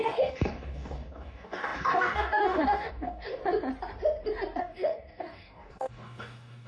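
Human laughter in repeated bursts, strongest about two to three seconds in and stopping about six seconds in, after which a low steady hum remains.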